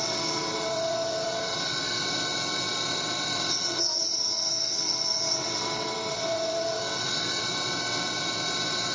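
CNC mill spindle, driven by an old BLDC motor, cutting 6061-T6 aluminium under flood coolant: a steady machining whine made of several held tones. The tone pattern shifts briefly about four seconds in and again near the end.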